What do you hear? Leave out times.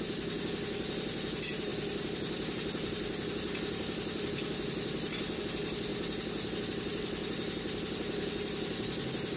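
A steady mechanical drone from a running machine, with a few faint clicks.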